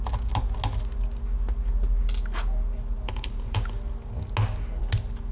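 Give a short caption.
Small sharp clicks and taps of a precision screwdriver working the worn screws out of a laptop's heatsink.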